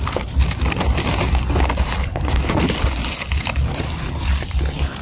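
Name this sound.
frog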